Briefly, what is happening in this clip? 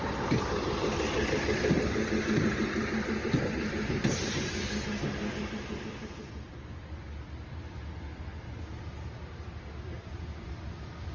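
SM30 diesel shunting locomotives and old passenger coaches. First the coaches roll slowly at the platform with a few sharp wheel clicks.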